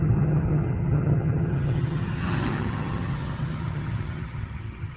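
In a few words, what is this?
engine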